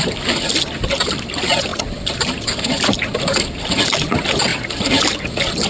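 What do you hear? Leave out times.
Kayak being paddled across a river: paddle blades dipping and splashing with each stroke and water lapping against the hull.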